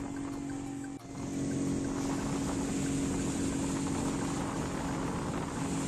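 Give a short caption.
Outboard motor on an inflatable boat running steadily at speed, with water rushing under the hull.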